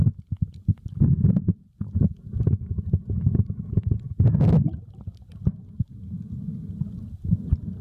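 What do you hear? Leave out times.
Muffled underwater sound from a camera held below the surface: a low rumble of moving water, with scattered sharp clicks and crackles.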